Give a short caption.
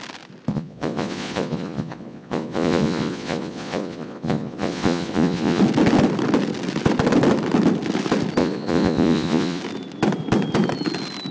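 Fireworks going off in a dense barrage: rapid overlapping bangs and crackling throughout.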